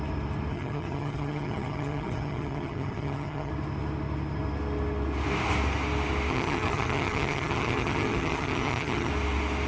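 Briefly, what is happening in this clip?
Engine of an aquatic weed harvester boat running steadily.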